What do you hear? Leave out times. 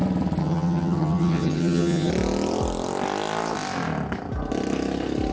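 Keeway Cafe Racer 152 chopper's single-cylinder engine, loud as the bike accelerates away, its note rising.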